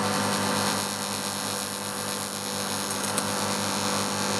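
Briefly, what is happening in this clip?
TIG welding arc burning steadily at the weld puddle, with a constant electrical hum and hiss from the torch and welder.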